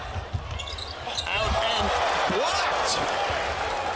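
Basketball bouncing on a hardwood court amid arena crowd noise. The crowd grows louder about one and a half seconds in.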